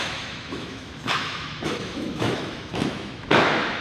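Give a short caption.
Silent rifle drill by a ceremonial drill team. Hands slap on bayonet-fixed rifles, and rifle butts and boots knock on a hard floor.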